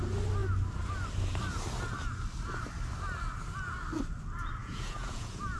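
Animal calls: a string of short, high calls, each rising and falling, about two a second and overlapping at times, over a low rumble.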